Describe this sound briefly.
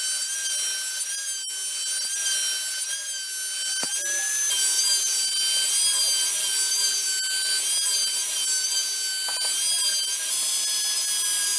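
Homemade CNC router's spindle whining steadily as its bit mills alder, with a hiss of the cut over the whine. The whine's pitch shifts slightly a couple of times.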